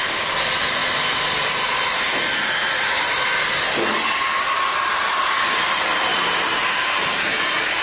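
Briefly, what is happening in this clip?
Corded electric drill running steadily at high speed on a pickup's bed rail.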